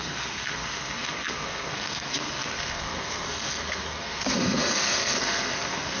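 A dog leaping into a river: one loud splash about two-thirds of the way through, followed by a second or so of spraying, settling water. A steady low water hiss lies underneath.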